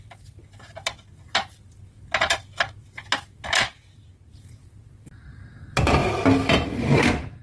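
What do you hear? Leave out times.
Cookware and utensil clatter at a pan on a gas hob: a run of sharp clicks and taps.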